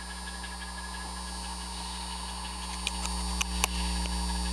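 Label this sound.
electrical hum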